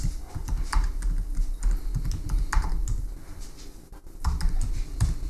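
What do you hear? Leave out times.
Typing on a computer keyboard: a run of scattered, uneven keystrokes entering a short terminal command.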